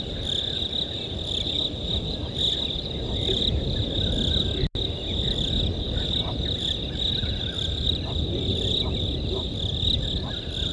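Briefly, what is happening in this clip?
Night insect chorus of crickets chirring steadily at one high pitch.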